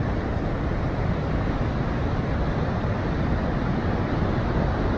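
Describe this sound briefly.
Heavy ocean surf breaking and churning over rocks along the shore: a steady, continuous rush of water with a deep low rumble and no distinct single crashes.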